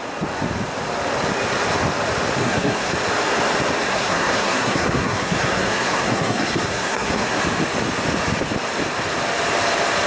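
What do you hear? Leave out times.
Wind buffeting the microphone of a camera riding in a vehicle along a road: a steady rush with a choppy, gusty rumble underneath.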